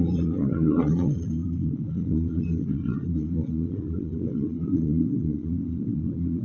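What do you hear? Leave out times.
Passenger train running, heard from inside the coach: a steady low rumble of wheels on the rails.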